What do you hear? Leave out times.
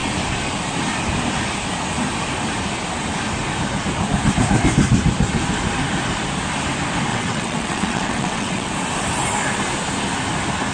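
Express passenger train passing through a station at speed on an electrified line.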